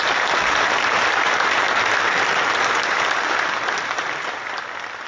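Audience applauding, fading gradually before cutting off near the end.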